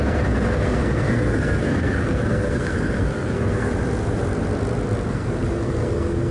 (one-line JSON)
{"title": "Mimet, France - Le vent", "date": "2017-05-07 09:29:00", "description": "Le vent à travers un pylone THT\nWind through a THT pylon", "latitude": "43.40", "longitude": "5.49", "altitude": "495", "timezone": "Europe/Paris"}